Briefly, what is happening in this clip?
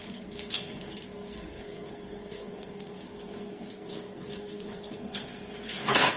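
Light clatter of a metal baking tray being shifted and handled on a kitchen counter.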